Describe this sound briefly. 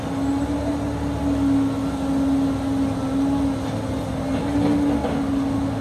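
Diesel engines of an excavator and a dump truck running steadily: a constant low drone with one steady hum riding above it.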